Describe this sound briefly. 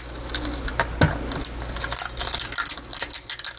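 Irregular crackling with many sharp clicks as the metal cover of a Dell laptop battery pack is pulled away from its plastic frame, the glue and snap clips holding it giving way.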